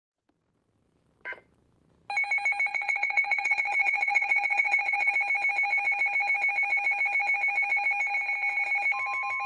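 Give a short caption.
NOAA weather radio receivers going into alert.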